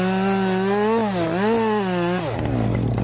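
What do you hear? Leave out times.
Chainsaw engine idling.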